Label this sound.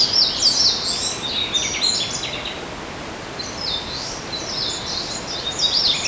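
songbird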